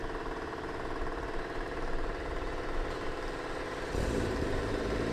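Mitsubishi Lancer Evolution's turbocharged four-cylinder engine idling steadily after a cold start; about three and a half seconds in its sound turns deeper and fuller.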